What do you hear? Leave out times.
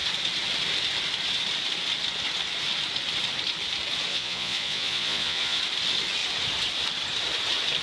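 Heavy, wind-driven rain pouring down in a severe thunderstorm.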